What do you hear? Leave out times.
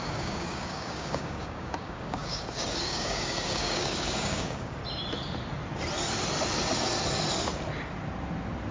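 RC 6x6 Mercedes truck's motor and drivetrain whining in spurts as it is driven, the whine rising and falling in pitch with the throttle.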